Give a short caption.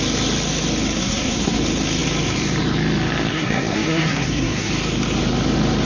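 Pressure washer running steadily, its engine drone under the continuous hiss of water jets from a Whisper Wash Classic surface cleaner's spinning four-nozzle bar on concrete.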